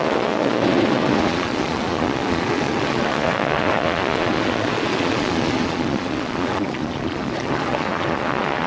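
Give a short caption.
Ocean surf breaking and washing against a rock platform, a steady rush that swells and eases.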